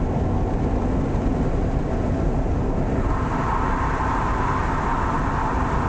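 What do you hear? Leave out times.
Honda Integra DC2 heard from inside the cabin at expressway speed: a steady low engine hum under tyre and road noise.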